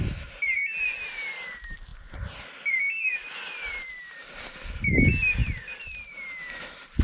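Hunting dog's beeper collar sounding a falling hawk-scream call every two seconds, each call the same short stepped chirp followed by a downward glide. Low rustling thumps come and go under it, loudest about four and a half seconds in.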